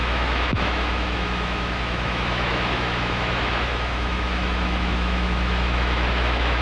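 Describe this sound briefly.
Steady hiss and low hum of an old transmission or tape audio channel.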